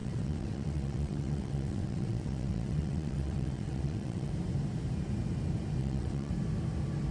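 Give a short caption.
Steady low rumble of a Boeing 747's jet engines and rushing air, heard from inside the passenger cabin.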